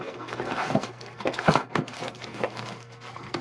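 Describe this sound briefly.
Cardboard product box being opened and its packed contents slid out and handled: irregular rustling, scraping and light clatter of cardboard and parts.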